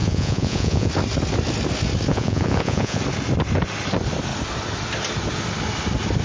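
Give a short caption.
Diesel tractor engine running under load as it hauls a heavily loaded sand trolley, mixed with strong wind buffeting the microphone in a dust storm.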